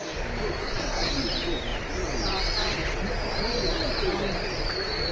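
Outdoor ambience of birds chirping and calling: many short, high, sliding whistled notes over a steady low hum, starting suddenly just after the start.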